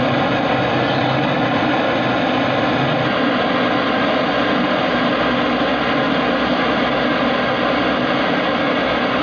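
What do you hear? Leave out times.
Handheld butane flame-gun torch on a gas cartridge burning with a steady hiss while brazing a filter onto copper refrigeration pipe.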